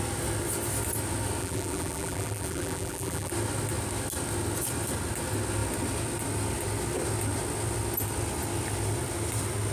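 Steady low hum and hiss of background noise with a faint high whine, broken by a few light clicks and one sharp click about four and a half seconds in.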